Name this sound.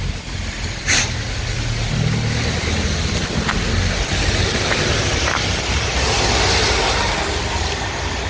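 traffic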